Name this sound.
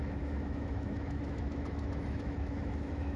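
diesel locomotive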